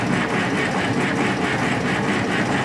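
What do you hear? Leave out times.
Electric starter cranking the diesel engine of a 1961 J.I. Case 730 tractor, a steady rapid rhythm that starts suddenly and keeps on without the engine catching: a hard start on a weak battery boosted with jumper cables.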